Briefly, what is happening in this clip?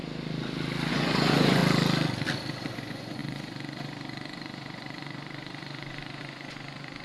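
A motor vehicle passing.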